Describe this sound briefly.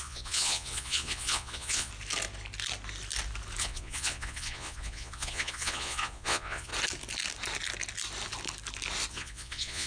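A dog crunching and chewing crisp pieces of scorched-rice crust (nurungji).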